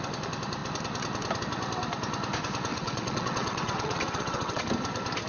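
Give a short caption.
Small petrol engine of a hydraulic rescue-tool power pack running steadily with a fast, even pulse, driving a hydraulic cutter closed on a car's door pillar. A few sharp snaps stand out now and then.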